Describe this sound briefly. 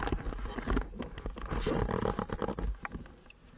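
Rumbling and rustling handling noise on a helmet-mounted camera's microphone.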